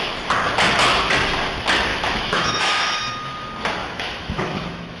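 A series of heavy thuds and knocks, irregularly spaced, the loudest about a half and one and a half seconds in. A steady high tone sounds for about a second and a half near the middle.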